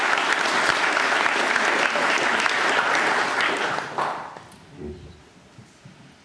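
Audience applauding, a dense patter of clapping that dies away about four seconds in.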